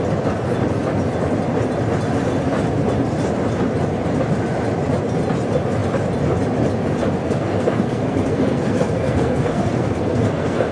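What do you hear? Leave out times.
Loaded iron-ore hopper cars of a freight train rolling past, steel wheels on rail making a steady rumble with light clicking.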